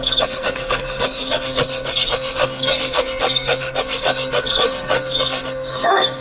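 Crickets chirping at a steady pace, with a rhythmic rasping scrape of about three strokes a second on top. A dog gives one short yelp about five and a half seconds in.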